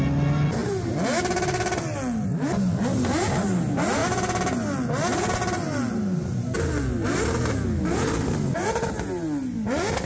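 Several superbike engines revved hard in repeated throttle blips, their pitch shooting up and dropping back about once a second, the blips overlapping one another over a steady running drone.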